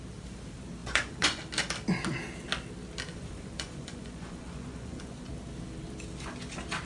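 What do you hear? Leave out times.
Blu-ray steelbook case and its discs being handled: scattered light clicks and taps of plastic and metal.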